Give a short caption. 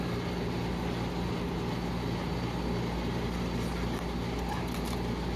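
Steady hum of a rolled-ice-cream machine's refrigerated cold plate running. Over it.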